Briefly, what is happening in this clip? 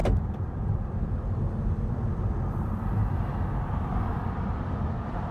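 Car on the move, its engine and tyres rumbling steadily.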